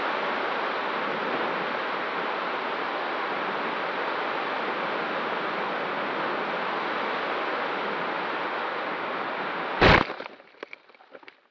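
Steady rushing of strong wind on the microphone. About nine and a half seconds in comes one sharp, loud knock, followed by a few fading rattles before the sound cuts out.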